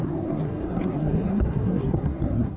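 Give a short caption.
Aquarium aeration and pump running: a steady motor hum under the bubbling and splashing of air bubbles rising through the tank water.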